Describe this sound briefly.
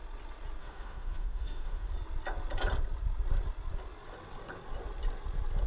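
Metal clinks from a recovery hitch shackle being fitted into a truck's receiver hitch.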